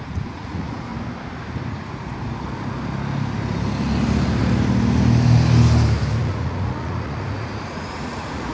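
A motor vehicle passes by, growing louder to a peak about five and a half seconds in and then fading, over a steady hiss of road noise.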